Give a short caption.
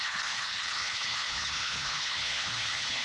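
Orange-juice, barbecue and soy sauce sizzling steadily as it is poured into a hot frying pan around a piece of frying pork, boiling off in steam.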